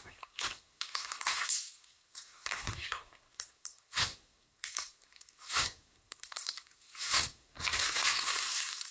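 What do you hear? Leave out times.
Hands kneading, squeezing and stretching pink glitter slime (clear slime with eyeshadow and makeup mixed in), making waves of sticky crackling and tiny popping clicks.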